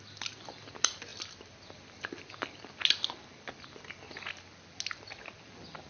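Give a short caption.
Close-miked mouth sounds of a man eating rice and chicken liver curry with his hand: wet chewing, lip smacks and licking of his fingers.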